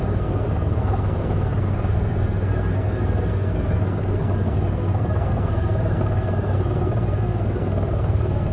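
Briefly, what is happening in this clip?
Helicopter engine and main rotor running steadily on the ground before takeoff, heard from inside the cabin: a loud low rotor drone under a steady high whine.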